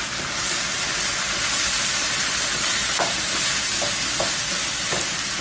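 Pepper sofrito sizzling in a frying pan as it is stirred with a wooden spatula, a steady hiss with a few light taps and scrapes of the spatula against the pan.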